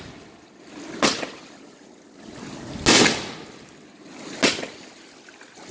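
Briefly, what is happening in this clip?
Aerial fireworks bursting one after another.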